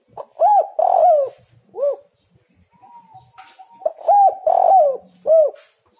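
Spotted dove cooing: two phrases about four seconds apart. Each phrase is a short coo, a longer rolling note and a final coo.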